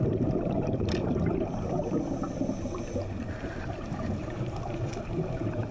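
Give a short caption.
Muffled underwater sound picked up by the diver's camera.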